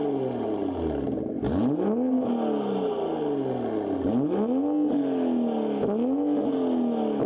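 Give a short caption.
BMW M340i's 3.0-litre turbocharged B58 inline-six breathing through an AWE Resonated Touring Edition exhaust with an aftermarket downpipe.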